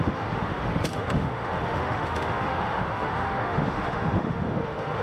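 Steady outdoor rumble and hiss, with one sharp click about a second in.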